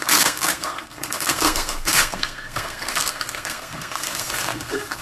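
Gift wrapping being torn and crumpled by hand as a present is unwrapped: irregular crinkling and ripping, with a few louder tears in the first couple of seconds.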